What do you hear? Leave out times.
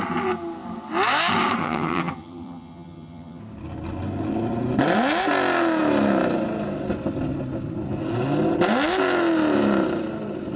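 Lamborghini Murcielago V12 with a straight-pipe exhaust, revved over and over while parked: quick rising and falling blips with short returns to idle.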